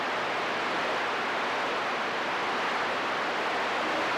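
CB radio receiver static: a steady hiss on an open channel with no one transmitting.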